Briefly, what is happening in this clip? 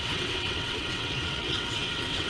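Freight train of boxcars rolling past at about 35 mph.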